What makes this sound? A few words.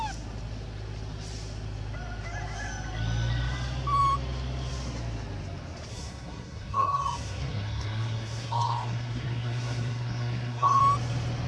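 engine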